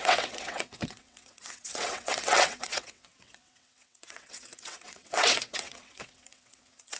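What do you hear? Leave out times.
Foil trading-card pack wrappers crinkling and tearing in hands, in short scattered rustles.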